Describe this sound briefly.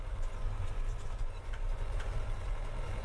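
John Deere 6200's 3.9-litre four-cylinder turbo diesel running under way, heard from inside the tractor cab as a steady low drone.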